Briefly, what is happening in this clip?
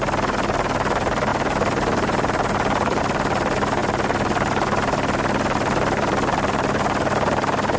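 Steady drone of a helicopter's engine and rotors: an even rushing noise over a low, constant hum, with no change in pitch or level.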